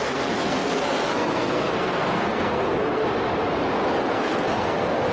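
Jet engines of US Navy Blue Angels F/A-18 Hornets, very loud and steady, as the formation passes low overhead and pulls away.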